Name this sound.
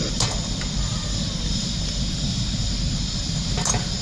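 cookware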